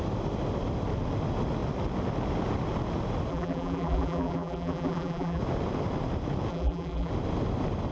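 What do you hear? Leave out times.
Honda CR-X at speed on a fast lap: wind rushing over the camera mounted outside the car, mixed with engine and tyre noise, steady and loud. A faint high whine drifts slowly up and down.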